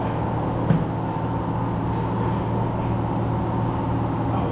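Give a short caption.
Steady machine hum.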